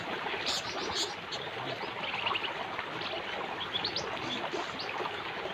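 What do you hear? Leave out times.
Forest ambience: a steady wash like running water.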